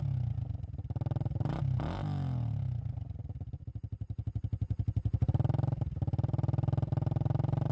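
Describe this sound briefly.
Suzuki Raider R150 Fi's single-cylinder four-stroke engine running through a VMAX exhaust pipe, revved up and down again and again between stretches of steadier running.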